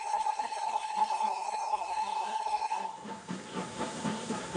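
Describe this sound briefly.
Steam locomotive whistle blowing the grade-crossing signal: long, long, short, long, over the rapid chuffing of the engine working.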